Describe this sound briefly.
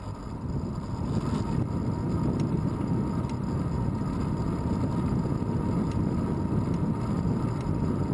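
Wind rushing over a handlebar-mounted GoPro in its housing, with road rumble from a moving bicycle.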